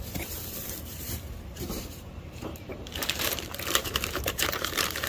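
Plastic packaging being handled: bubble wrap and a clear plastic bag crinkling, a run of small crackles and clicks that gets busier and louder in the last couple of seconds.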